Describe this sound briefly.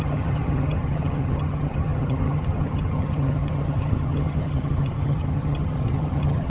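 Road and engine noise heard inside a moving car's cabin: a steady low rumble.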